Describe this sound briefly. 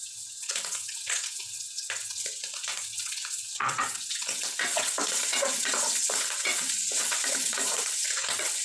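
Dried shrimp, dried radish and garlic sizzling in oil in a non-stick wok, stirred and scraped with a wooden spatula in many quick strokes.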